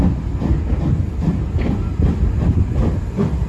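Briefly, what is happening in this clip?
Ivatt Class 2 2-6-2T steam tank locomotive moving slowly with a rake of coaches while shunting. Wheels click over rail joints as the coaches pass.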